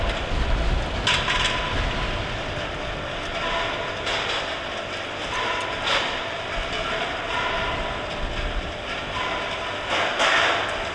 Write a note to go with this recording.
Liquigas bottling plant at work, from a distance. Difficult to record because of strong wind at Malta's south coast, (SD702, AT BP4025)